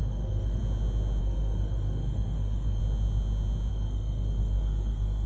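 Steady low rumble of an unseen class 153 diesel railcar's engine, with faint steady high-pitched tones above it.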